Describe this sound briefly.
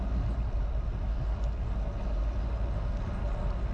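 Steady rush of wind buffeting a bike-mounted camera's microphone, with tyre noise from a road bicycle riding at about 12 to 17 mph.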